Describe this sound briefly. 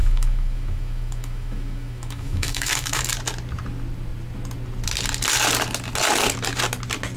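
Foil trading-card pack wrappers being torn open and crinkled by hand, in three short bursts of rustling; the last burst holds the loudest rip.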